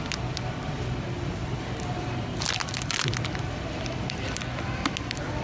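Clear cellophane candy bag crinkling as it is picked up and handled, with a loud burst of crackles about two and a half seconds in and a few scattered crinkles after, over a low steady hum.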